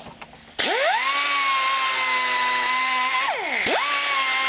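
Dremel rotary tool spinning up to a high steady whine, with a hiss over it, about a second in as it grinds out the eye socket of a rigid foam skull. A little past three and a half seconds it winds down with a falling pitch, then spins straight back up and runs on.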